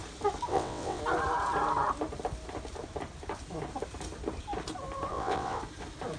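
Chickens and roosters clucking, with two longer calls, one about half a second in and another about four and a half seconds in, and a sharp knock near the end.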